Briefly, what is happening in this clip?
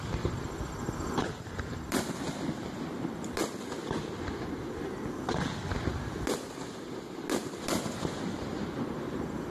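Aerial fireworks shells bursting.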